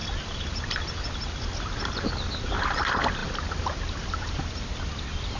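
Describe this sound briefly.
A hooked asp thrashing and splashing at the water's surface close to shore while being played on a spinning rod.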